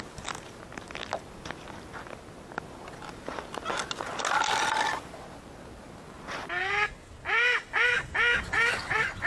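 Sharp clicks and crackles, then a loud crunching splash of wet, slushy ice at a fishing hole about halfway through. From about two thirds of the way in, a duck quacks in a quick series of short calls, about three a second.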